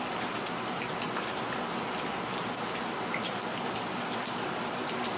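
Steady outdoor background noise with many scattered faint ticks.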